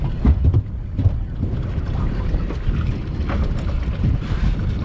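Steady wind buffeting the microphone on a small boat on open water, a low rumbling noise, with a few knocks and thumps within the first second and a half.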